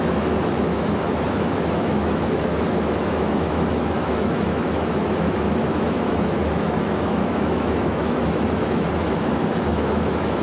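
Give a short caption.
Spray-booth exhaust fan running loudly and steadily, pulling paint fumes out of the room. Over it, an aerosol can of primer sprays in short hissing passes, in four groups of about three bursts each.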